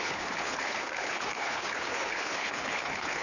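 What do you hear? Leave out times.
Audience applauding steadily: dense, even clapping from a large crowd.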